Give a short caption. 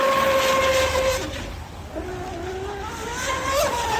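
Whine of an RC electric boat's XTeam 3674 2200KV brushless outboard motor running on 6S, its pitch rising and falling with the throttle.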